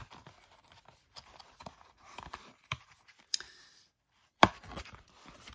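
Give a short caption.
Stiff card and paper being handled: a high-gloss card envelope and printed cards slide, scrape and rustle in the hands, with scattered light taps.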